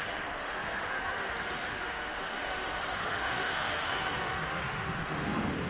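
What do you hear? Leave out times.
Airbus A330-300 jet engines running at low taxi thrust.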